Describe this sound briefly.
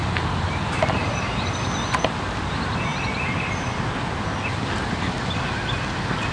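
Open-air arena ambience: a steady low rumble and hiss.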